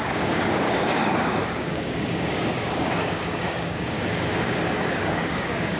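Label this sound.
sea water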